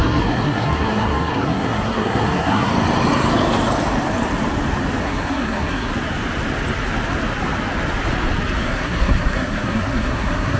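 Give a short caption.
Street traffic: a steady low rumble with cars passing in the lanes alongside.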